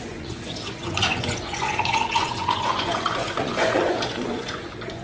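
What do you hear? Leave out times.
Tea poured over ice cubes into a tall glass: liquid splashing and filling.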